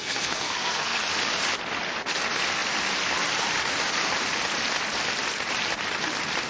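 A large audience applauding. The applause breaks out suddenly, holds steady and dies away near the end.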